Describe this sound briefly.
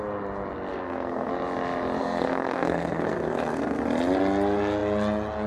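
GP-123 engine of a Hangar 9 Extra 300X radio-controlled aerobatic plane running in flight, a propeller-driven buzz whose pitch falls and rises several times as the plane manoeuvres.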